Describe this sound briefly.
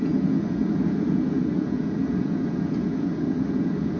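Steady roar of a gas forge burner.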